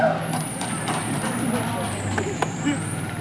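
Street background noise: a low steady rumble with a thin, high whine that wavers and dips in pitch partway through, and a few faint clicks.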